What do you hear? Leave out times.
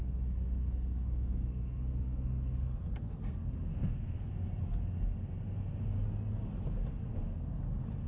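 Alfa Romeo 159 on the move: a low engine rumble with road noise, the engine note shifting up and down in pitch.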